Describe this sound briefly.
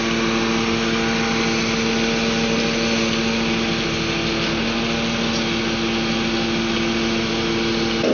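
A lorry-mounted loader crane runs its hydraulics off the truck's engine while lifting a pallet. It makes a steady, even whine made of several tones.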